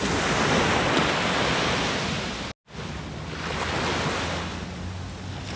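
Small waves breaking and washing up a sandy shore, a steady rush of surf. A brief silent gap about three seconds in cuts it, after which the surf swells again a little more softly.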